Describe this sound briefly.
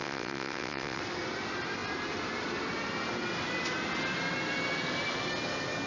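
Electric locomotive hauling a passenger train past at close range.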